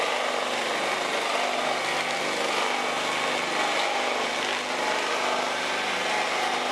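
Small electric motor-generator set running steadily: an even mechanical hum with a whirring noise over it.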